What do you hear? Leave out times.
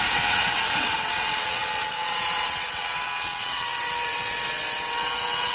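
Handheld electric angle grinder cutting red ceramic floor tiles: a loud, steady high-pitched whine with gritty cutting noise.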